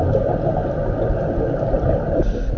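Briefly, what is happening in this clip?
Underwater sound from scuba diving: regulator exhaust bubbles gurgling and rumbling in surges, with two short hisses of breath drawn through the regulator.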